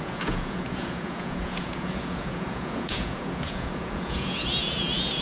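Small sharp clicks and taps of screws, a screwdriver and a plastic prop guard being handled while the guard is fitted to an FPV cinewhoop drone, the loudest click about three seconds in. Near the end a high, wavering warble sets in.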